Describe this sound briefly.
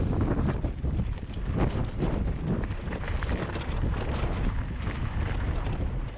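Wind buffeting the microphone of a camera on a moving bicycle.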